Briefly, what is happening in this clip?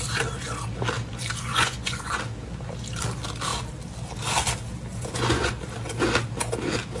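Freezer frost being bitten and chewed: a dense, irregular run of crisp crunches, with a steady low hum underneath.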